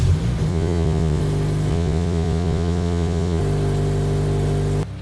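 Toyota 86's 2.0-litre flat-four boxer engine starting: brief cranking, then it catches about half a second in with a rev flare and settles into a steady idle. The sound drops off abruptly near the end.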